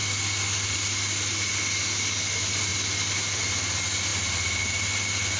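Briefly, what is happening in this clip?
Spray-booth ventilation fans running: a steady low hum under an even hiss, with a thin high whine over it.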